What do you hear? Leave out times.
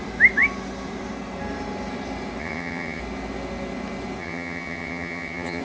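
Newly hatched straw-headed bulbul chick cheeping while being hand-fed.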